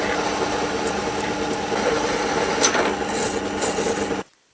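Bench drill press motor running steadily while drilling a vent hole into a small Tabasco bottle, with a few light clicks about two and a half seconds in; it cuts off suddenly near the end.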